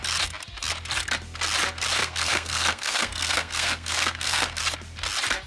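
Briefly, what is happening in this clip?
Zuru X-Shot Crusher spring-powered foam-dart minigun slam-firing.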